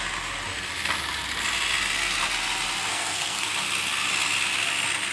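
Battery-powered motor and plastic gears of the Encore Omega Supreme's toy tank running steadily as it drives round its plastic track.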